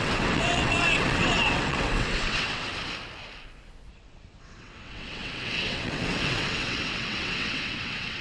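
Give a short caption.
Wind rushing over a body-worn camera's microphone during a bungee jump's free fall and rebounds.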